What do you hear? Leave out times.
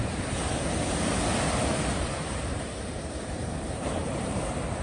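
Small waves washing up onto a sandy beach.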